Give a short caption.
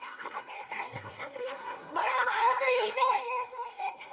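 Children's voices speaking skit dialogue into handheld microphones, heard over a public-address system.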